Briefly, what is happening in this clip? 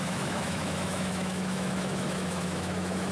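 Diesel engine of a Kubota DC-70 rice combine harvester, with a small grain cart's engine, running loudly in a rice paddy.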